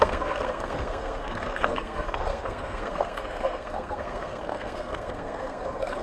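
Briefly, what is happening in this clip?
Tyres rolling over a gravel dirt track, with rattling and sharp knocks as the ride goes over bumps.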